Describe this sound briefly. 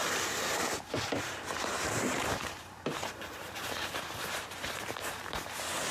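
Plastic tablecloth and newspaper stuffing rustling and crinkling as a needle is poked through and string is drawn in and out in a running stitch. Soft rasps come with a few sharp clicks.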